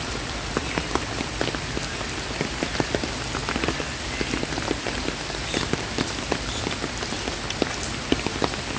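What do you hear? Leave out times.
Steady rain falling on leaves and wet paving: a dense patter of many separate drop hits.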